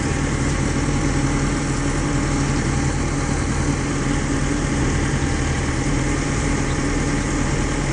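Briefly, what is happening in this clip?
Cummins B3.3 four-cylinder diesel engine of a backhoe loader running steadily near idle, with its note wavering slightly now and then as the hydraulics move the backhoe arm.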